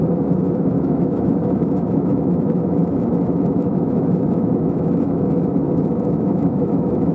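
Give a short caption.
Steady cabin noise inside an Airbus A321-212 in flight: a constant low rush of its CFM56 engines and the airflow over the fuselage, heard from a window seat over the wing.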